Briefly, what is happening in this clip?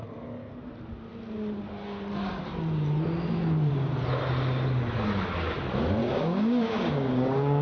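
Historic rally cars, Volvo 240s and a Porsche 911 among them, driving hard past one after another, each engine revving up through the gears with the pitch climbing and dropping back at every shift.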